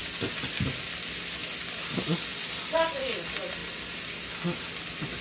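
Thin beef steaks sizzling in a hot frying pan, with a few light knocks and scrapes against the pan.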